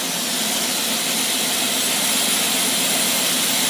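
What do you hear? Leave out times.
Test-stand engine idling steadily on a freshly rebuilt Carter AFB marine four-barrel carburetor, running smoothly with an even, unbroken note.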